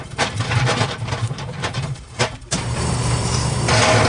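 A stack of welded steel car wheels, a homemade wood stove, tipped onto its rim and rolled across a concrete floor. Irregular scrapes and knocks give way about three seconds in to a steadier rolling rumble of steel on concrete.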